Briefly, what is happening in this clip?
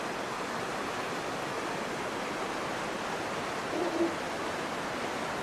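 Mountain river rushing over snow-capped boulders, a steady, loud rush of water.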